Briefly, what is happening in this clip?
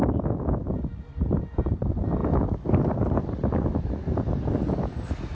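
Wind buffeting a phone microphone in gusts.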